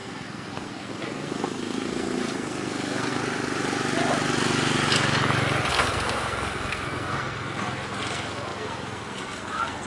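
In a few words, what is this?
vehicle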